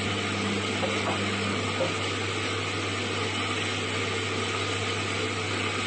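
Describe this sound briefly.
Indesit IWUC 40851 front-loading washing machine in its wash phase.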